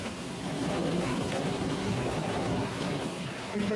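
Steady rushing noise with a low rumble that swells through the middle, then a man's voice breaks in just before the end.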